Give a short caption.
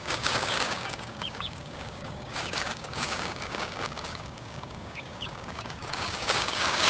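Piglet chewing and crunching raw pumpkin.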